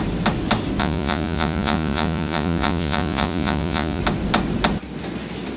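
A pencil tapped rapidly and steadily on a desk, about four sharp taps a second, over a low hum. About five seconds in, the hum drops away and the taps turn fainter and sparser.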